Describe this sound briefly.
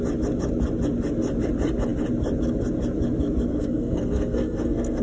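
Flat paintbrush scratching across a canvas in quick, short back-and-forth strokes, a soft, dry brushing sound.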